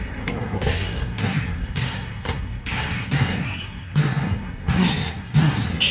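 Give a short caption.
A ball bouncing and being struck on the hard court floor.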